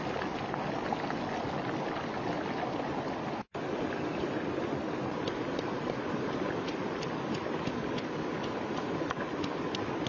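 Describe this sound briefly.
Steady hiss of whole fish frying in bubbling oil in a pan over a wood fire, blended with running stream water, with scattered small pops. The hiss is broken by four very brief silences.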